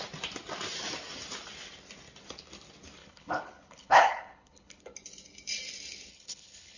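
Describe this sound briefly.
A cockapoo gives a few short barks.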